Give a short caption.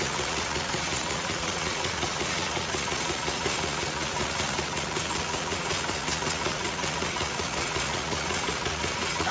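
Engine of a truck-mounted borehole drilling rig running steadily at a constant speed, a dense, even machine drone with a fast pulse, while the rig brings water up out of the borehole.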